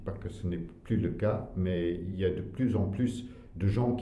Ottignies-Louvain-la-Neuve, Belgique - David Phillips
David Phillips is working in Louvain-La-Neuve since 23 years. He gives his view on the city evolution. His look is very interesting as he's involved in architecture. This is a rare testimony.